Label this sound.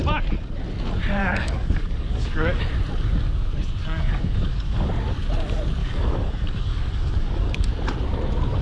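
wind noise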